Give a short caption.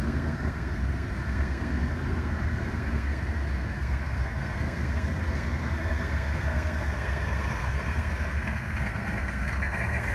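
Car engines running at low speed as a line of cars rolls past one after another.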